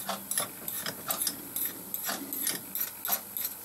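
Light, uneven clicking, about three or four clicks a second, of a metal spoon and a thin stirrer tapping against a small stainless steel cup as thick varnish is scraped off the spoon into it.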